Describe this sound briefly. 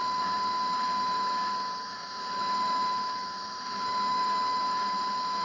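Audio demodulated from a 2 GHz radio signal by an inductor with a capacitor to ground: a steady high tone over a hiss, swelling and dipping in loudness.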